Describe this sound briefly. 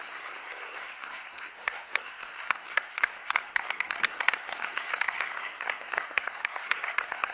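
Audience applause.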